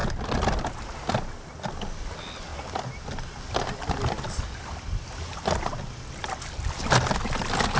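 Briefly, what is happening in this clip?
Wind buffeting the boat-mounted microphone, with irregular knocks and rattles from the inflatable boat being moved about.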